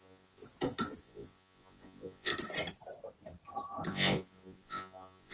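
Sharp computer mouse clicks: a quick double click about half a second in, single clicks near the middle, and another quick pair near the end.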